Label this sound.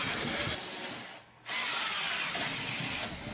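ball launcher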